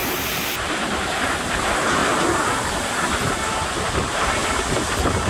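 Hurricane-force wind blowing through trees, a loud, steady rushing that swells and eases in gusts, with a rumble of wind on the microphone. This is the wind of the hurricane's back side after the eye has passed.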